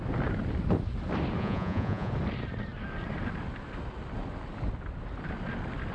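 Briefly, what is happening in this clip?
Wind rushing and buffeting over the microphone of a camera on a paraglider in flight, steady with gusty swells; a faint thin whistle-like tone comes and goes over it.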